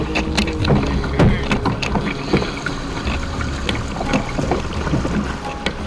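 Choppy water churning and splashing around a kayak's hull, with irregular splashes from the paddle blades dipping in, and wind rumbling on the microphone.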